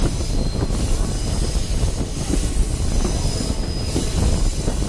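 Steam-hauled excursion train running along the track: a steady, heavy rumble of the cars on the rails.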